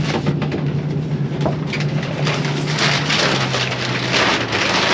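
Crinkling and rustling of gift wrapping and a plastic bag as a present is torn open by hand, growing louder in the second half.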